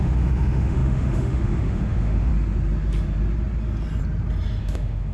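A car being driven, its engine and tyre rumble heard from inside the cabin. The low rumble is steady and fades a little toward the end.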